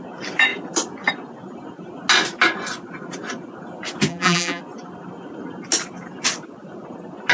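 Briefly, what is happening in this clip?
Kitchen tongs clicking and knocking against the grill's cooking pot as cooked chicken wings are lifted out: a dozen or so sharp clacks at uneven intervals.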